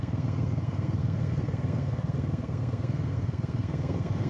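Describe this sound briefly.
Small motorcycle engine running steadily at cruising speed, with road and wind noise.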